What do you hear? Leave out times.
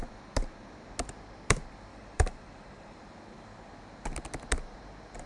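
Computer keyboard keystrokes, typed in irregular short runs.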